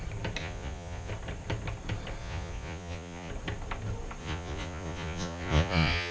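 Drill press table height crank being turned to lower the table: a long run of quick, light clicks and ticks from the table's rack-and-pinion gearing, a little louder near the end.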